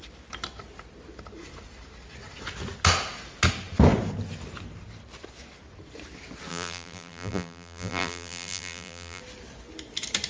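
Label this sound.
ratchet wrench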